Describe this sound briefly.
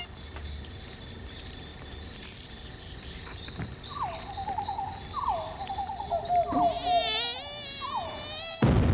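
Crickets chirping in a steady pulsing trill.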